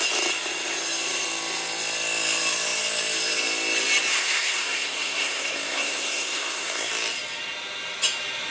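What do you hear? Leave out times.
Hitachi A-1500A 3-in-1 woodworking machine running, its motor humming steadily while boards feed through the planer in two long spells of loud cutting noise.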